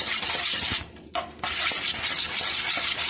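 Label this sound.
whisk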